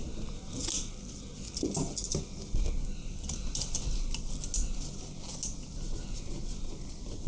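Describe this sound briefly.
Small metallic clicks and ticks of a fine screwdriver and tiny parts being worked on the metal body of a 1960 Pentax S3 film camera, scattered irregularly.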